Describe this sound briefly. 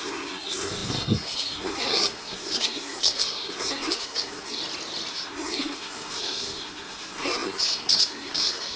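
Swallows chirping.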